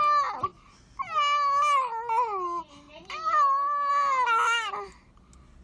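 A small child crying in long, high-pitched wails: one trails off just after the start, then two more of about a second and a half each, falling in pitch at the end.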